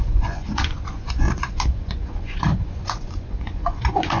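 Irregular small clicks, crackles and scrapes of a thin pick and fingertips prying and peeling the adhesive pad from the plastic base of an audio docking station.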